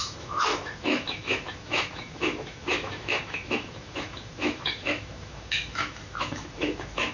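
Close-up mouth sounds of a person chewing raw vegetable salad: a bite at the start, then faint crisp crunches about two or three times a second.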